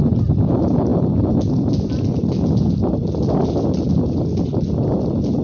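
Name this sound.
wind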